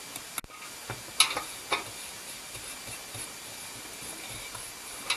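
A few faint, sharp clicks and taps of objects being handled on a work table, the last near the end as a small metal birdcage is lifted.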